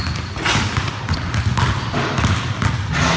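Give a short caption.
Basketballs bouncing on a hardwood gym floor, a run of irregular thuds.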